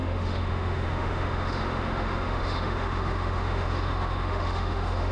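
Steady low vehicle rumble, like a car running or road traffic, with a faint high chirp repeating about once a second.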